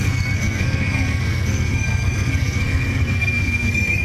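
Amtrak Superliner passenger cars rolling past with a steady high-pitched squeal from the steel wheels on the rails over a low rumble. Fainter squeals rise and fall above it.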